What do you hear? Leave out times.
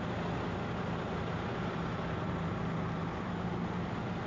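Diesel engine of a semi-trailer prime mover running steadily at low revs, a constant drone while it pulls a transportable building on a low-loader trailer.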